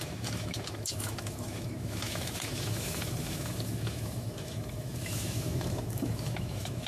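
Steady low hum of a car on the road, heard from inside the cabin. A few sharp clicks and crackles sound over it, with a dense cluster of them near the end.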